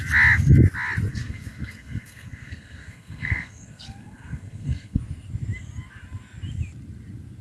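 A few scattered bird calls, the clearest near the start and about three and a half seconds in, over a low rumbling noise on the microphone.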